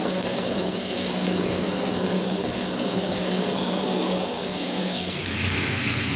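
Lamb ribs searing in their own rendered fat in a nonstick frying pan, a steady sizzle.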